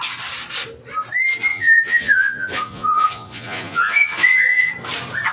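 A person whistling a tune: one clear whistled line moving between held notes, starting about a second in. Over it come light clanks and knocks as an aluminium window frame is handled.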